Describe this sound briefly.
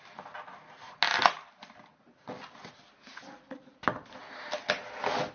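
Corrugated cardboard box being torn open along its strip and handled.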